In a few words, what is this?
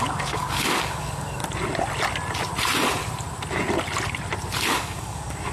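bucket bailing water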